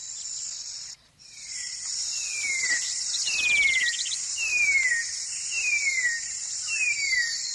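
Tropical rainforest ambience: a steady, high-pitched insect chorus that briefly drops out early on. Over it comes a series of about six descending whistled notes, roughly one a second, starting about two seconds in.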